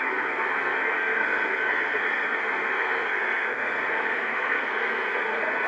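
Steady rushing of mountain-river rapids, a hiss-like noise with no breaks. It is heard through a television speaker on a re-recorded VHS tape, which makes it thin and narrow.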